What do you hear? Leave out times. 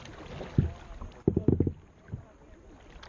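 Kayak on a river: water splashing and lapping around the hull with paddle splashes, and wind buffeting the microphone in three heavy low rumbles.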